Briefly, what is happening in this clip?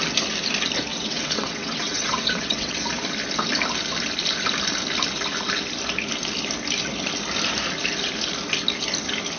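Water running steadily from a hose into the spin drum of a Costway mini twin-tub washing machine. The drum is turned by hand to spread the rinse water and fabric softener through the load.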